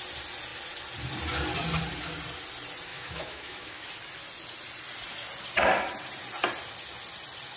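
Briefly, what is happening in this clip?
Utensils scraping and clinking against a roasting pan and plates as roasted carrots are served, in several short bursts over a steady hiss.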